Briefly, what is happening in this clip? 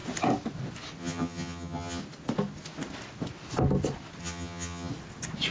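Wooden camel-driven sesame-oil mill (kharasi) turning.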